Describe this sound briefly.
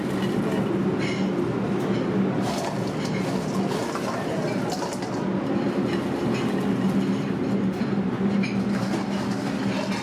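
Restaurant kitchen noise: a steady machine hum under scattered clinks and clatter of dishes and utensils.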